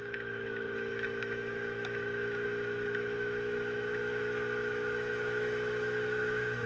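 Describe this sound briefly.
Portable fire pump's engine running hard at high revs while pumping.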